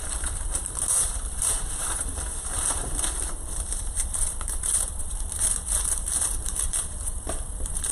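Artificial silk and plastic foliage rustling and crinkling as boxwood filler stems are worked into a silk-flower arrangement, in a scatter of light crackles, the loudest a little over half a second in. A steady low hum runs underneath.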